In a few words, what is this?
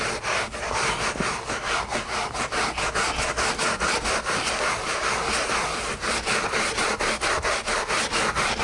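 scrub brush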